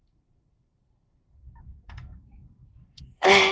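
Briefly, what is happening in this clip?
A woman crying.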